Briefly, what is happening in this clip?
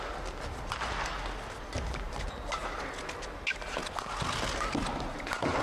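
Badminton rackets striking the shuttlecock back and forth in a fast doubles rally.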